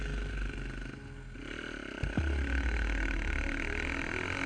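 Quad bike's engine running under throttle as it is ridden across sand. It eases off after about a second, then revs back up sharply just past two seconds and keeps pulling steadily.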